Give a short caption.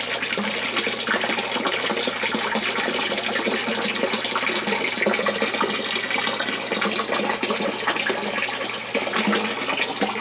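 Water splashing and trickling steadily into a koi tank, with many small crackles and a steady low hum underneath.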